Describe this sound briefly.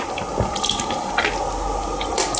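A person chewing a mouthful of Magnum ice cream with a crisp white chocolate and coconut coating, with scattered small wet clicks.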